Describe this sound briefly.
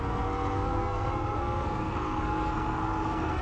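Yamaha R1's inline-four engine running hard on track, heard from the bike, with rushing noise underneath.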